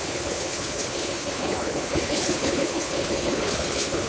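A wash-bay machine motor running steadily, with a constant hum carrying a few steady tones and a hiss over it. It starts abruptly and does not change.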